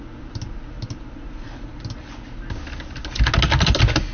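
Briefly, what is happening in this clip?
Computer keyboard typing.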